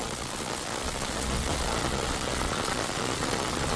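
Heavy rain falling in a steady downpour.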